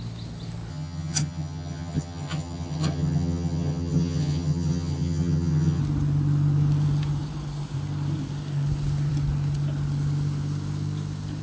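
A motor vehicle's engine humming steadily, growing louder toward the middle and then fading. A few sharp metal clicks of tongs against the grill grate cut through it.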